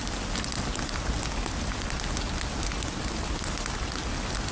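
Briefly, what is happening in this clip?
Steady ambient hiss with many scattered sharp crackles, a rain-like or fire-like background sound bed.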